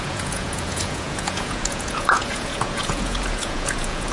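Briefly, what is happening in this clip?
Kitchen food-prep sounds: a wooden spatula mashing and mixing baked sweet potato in a glass bowl.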